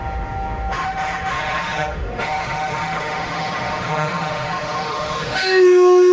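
Several truck air horns sounding at once in long, steady, overlapping blasts, with a louder air horn close by blasting for about a second near the end before cutting off sharply.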